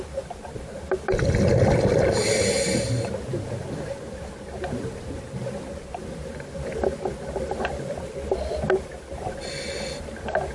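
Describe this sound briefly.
Ambient soundtrack of a video installation played through a loudspeaker.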